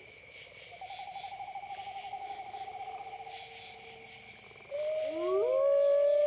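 Wolf howls over a steady chirring of crickets. A howl drops off at the start, then a long quavering howl follows. About four and a half seconds in, a louder howl rises and holds.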